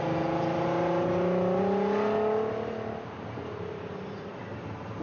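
Nissan GT-R's twin-turbo V6 accelerating as the car pulls away, its engine note rising in pitch for about three seconds and then fading away.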